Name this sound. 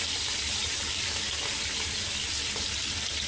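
frying onions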